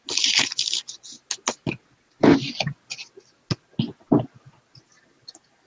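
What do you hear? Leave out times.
Baseball trading card and clear plastic card holder being handled, as the autographed card is put into a rigid top loader: scattered light clicks and short rustles of plastic and card.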